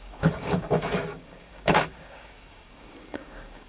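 Small tools and objects being picked up and handled on a workbench: a few short bursts of rubbing and rattling in the first second and a half, a sharper one about two seconds in, then a couple of faint ticks.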